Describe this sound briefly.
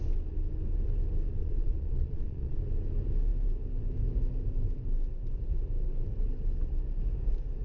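A car's engine and road noise heard from inside the cabin while driving: a steady low rumble, with the engine note rising and falling faintly at times.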